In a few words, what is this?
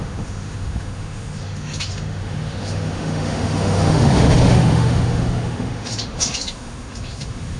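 starling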